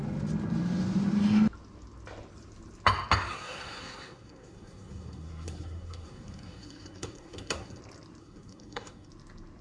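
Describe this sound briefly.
Kitchen handling sounds.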